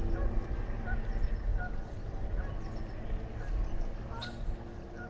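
Wind rumbling on an outdoor microphone, with faint, scattered short bird chirps over it.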